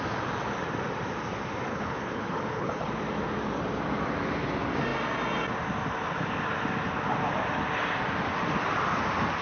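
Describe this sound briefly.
Road traffic on a multi-lane road.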